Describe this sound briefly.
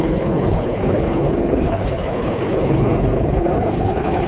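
Go-kart engine running hard, its pitch rising and falling as it revs up and eases off.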